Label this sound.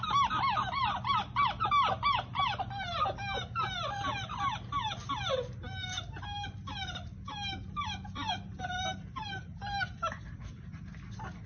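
puppy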